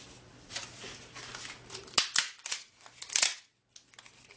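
Hands prying apart an orange plastic 3.5-inch floppy disk and pulling off its metal shutter: short scrapes and clicks of plastic and thin metal, with sharper snaps about two and a quarter and three and a half seconds in.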